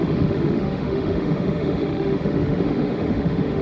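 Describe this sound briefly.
Steady cabin noise inside a Boeing 737-400 rolling along the ground after landing: the even, unchanging sound of its CFM56 engines and airframe, with a couple of faint ticks.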